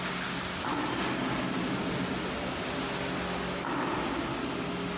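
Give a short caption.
CNC vertical machining centre milling steel: a steady hum that pulses on and off, with the hiss of cutting and coolant spray and scattered sharp ticks.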